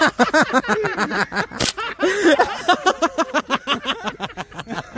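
Two airsoft pistols firing a fast string of sharp shots, several a second, with voices shouting over them.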